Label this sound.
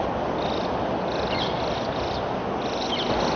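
bird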